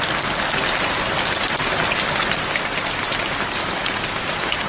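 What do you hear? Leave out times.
Rain falling into a shallow puddle over grass: a steady hiss of many individual drops ticking on the water.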